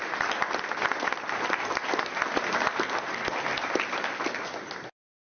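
Audience applauding, a dense patter of many hands clapping that cuts off suddenly about five seconds in.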